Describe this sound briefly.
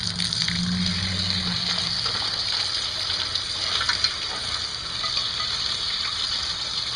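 Hot cooking water and boiled crayfish poured from a pot into a stainless steel colander, the water hissing as it drains through the holes onto concrete.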